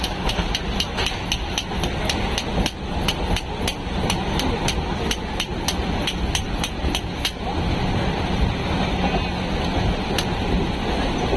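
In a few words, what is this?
mixing tin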